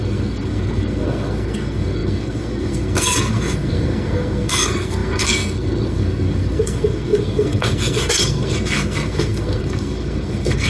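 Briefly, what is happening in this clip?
Chef's knife chopping garlic cloves on a wooden cutting board.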